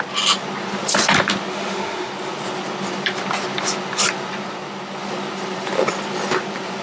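Handling noise from a plastic airsoft Glock frame being held and turned over on a fabric mat: scattered clicks and rustles, loudest in a short cluster about a second in, over a faint steady hum.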